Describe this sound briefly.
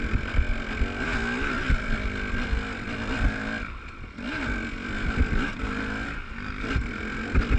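Dirt bike engine revving up and down as it rides a rough trail, with knocks and clatter from the bumps.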